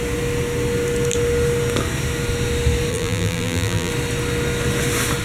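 Hunter Pavilion ceiling fan's motor running with a steady hum, over a low rumble, with a couple of faint ticks.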